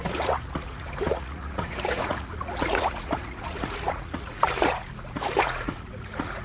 Lithuania, Mindunai, on lakeshore
evening on the lakeshore...lots of human sounds:)